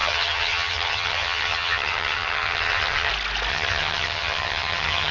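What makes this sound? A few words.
river water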